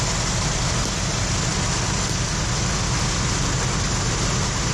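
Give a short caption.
Diesel engines of parked buses and trucks idling.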